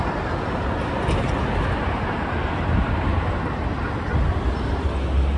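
Steady city road traffic: cars and a bus driving through an intersection. A deeper rumble swells about two-thirds of the way through.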